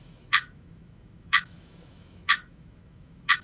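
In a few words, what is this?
clock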